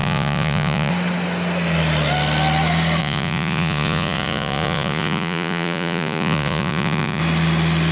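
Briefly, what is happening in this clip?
Diesel tractor engine running under load as the cage-wheeled tractor puddles a flooded paddy field.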